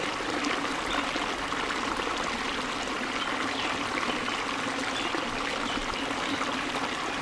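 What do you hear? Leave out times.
Rushing stream water, a steady even hiss of rapids.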